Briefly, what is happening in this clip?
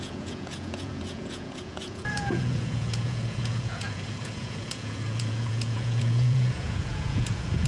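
Hand-grating a carrot: quick, irregular scraping clicks.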